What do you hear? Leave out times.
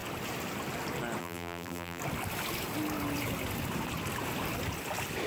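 Pool water splashing and churning around a swimmer in a mermaid tail, arms sweeping through the surface. It is a steady wash of water noise with no single loud splash.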